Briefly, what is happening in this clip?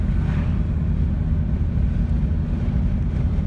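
Steady low rumble of tyre and engine noise inside a car cabin while driving on a highway.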